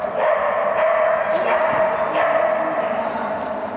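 A dog barking a few times, with a steady hum underneath.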